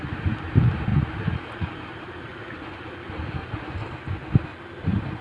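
Steady background hiss of the recording room and microphone, with a few soft low thumps about half a second in and near the end.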